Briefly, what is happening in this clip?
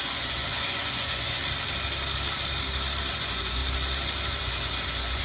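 Meccano clockwork motor running.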